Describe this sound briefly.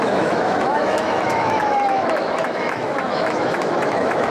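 A crowd of children chattering and calling out at once, many high voices overlapping.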